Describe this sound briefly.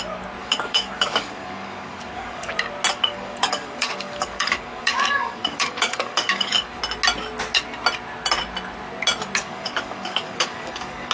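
Cutlery clinking against plates during a meal: many short, sharp clinks scattered irregularly throughout.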